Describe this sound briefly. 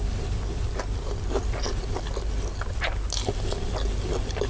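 Close-miked chewing of rendang with rice.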